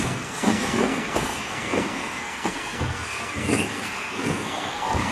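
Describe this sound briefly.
Several electric 1/10 RC off-road buggies running on a carpet track: brushless motors whining up and down in pitch with the throttle over a continuous hiss of tyres on carpet, with frequent irregular thumps from landings and knocks.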